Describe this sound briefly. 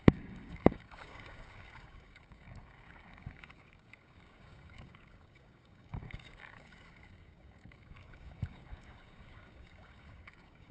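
Sea water splashing and sloshing around a camera at the ocean surface, heard through its waterproof housing.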